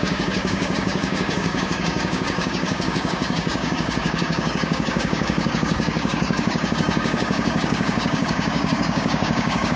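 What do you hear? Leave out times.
Small single-cylinder petrol engine running steadily at a constant speed, driving a soybean dehulling machine.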